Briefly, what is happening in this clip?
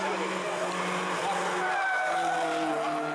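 Peugeot 106 race car's four-cylinder engine pulling hard at high revs, its pitch held steady.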